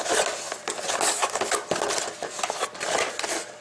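Plastic shrink-wrap on a sealed trading-card box crinkling in irregular crackles as hands grip and turn the box over, dying away near the end.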